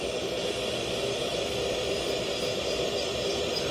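Dental lab micromotor handpiece running steadily with a tapered carbide bur, grinding the pink gingival underside of a full-arch implant bridge to trim it down to a flat, minimal tissue contact. A steady whine with no change in pitch.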